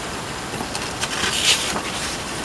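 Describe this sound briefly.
Pages of a paper booklet being handled and turned by hand.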